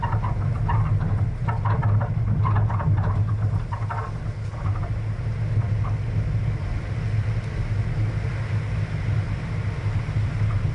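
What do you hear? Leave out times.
A motor vehicle's engine running steadily at a constant low pitch while driving over a gravel dirt road, with scattered crunching and rattling from the tyres and loose stones.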